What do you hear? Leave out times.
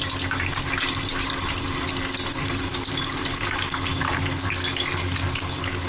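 Spoonfuls of pakora batter deep-frying in hot oil in a steel frying pan: a steady sizzle with dense crackling.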